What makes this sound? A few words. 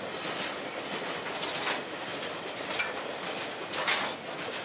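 freight train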